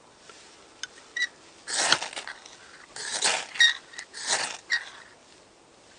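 Ferro rod (firesteel) struck with a steel edge to throw sparks onto wood shavings: three harsh scraping strokes, about two, three and a half and four and a half seconds in, with a faint metallic ring. Two small clicks come about a second in, as the striker is set against the rod.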